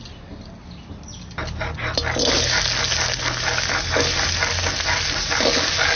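Diced potatoes dropped into hot mustard oil in an aluminium kadai, sizzling loudly once they hit the oil a second or two in. A few knocks as pieces land in the pan.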